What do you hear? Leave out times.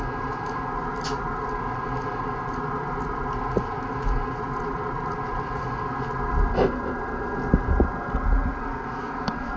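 A steady motor hum with several fixed tones, with a few soft low knocks and faint clicks over it.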